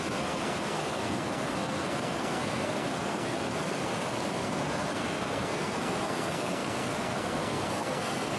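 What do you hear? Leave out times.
The Red Deer River in flood, its brown, swollen water rushing steadily over a rock ledge in a continuous roar of whitewater.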